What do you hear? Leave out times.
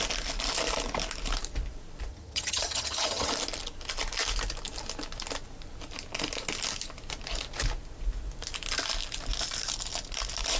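Foil trading-card pack wrappers crinkling and tearing open in repeated bursts as packs are opened by hand.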